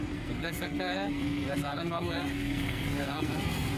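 A motor vehicle's engine running with a steady hum under a man's voice speaking in short phrases; the hum fades a little before the end.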